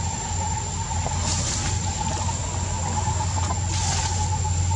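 Forest ambience: insects trilling steadily at a constant high pitch over a low steady hum, with two brief rustles about one and four seconds in.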